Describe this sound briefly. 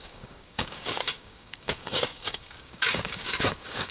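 Spade chopping and scraping into snow and soil, with irregular sharp strikes.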